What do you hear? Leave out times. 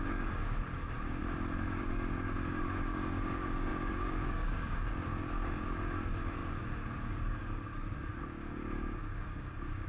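Honda enduro motorcycle's engine running under way.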